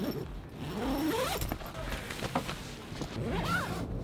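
Nylon tent door zipper being pulled, its buzz rising in pitch as it runs, twice.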